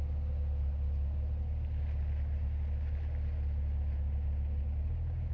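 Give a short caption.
Off-road 4x4's engine running at low revs with a heavy low rumble.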